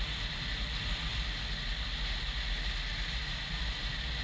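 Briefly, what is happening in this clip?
Steady rush of wind and road noise from a moving motorcycle, buffeting a rider-mounted GoPro microphone, with a deep rumble underneath and an even hiss on top.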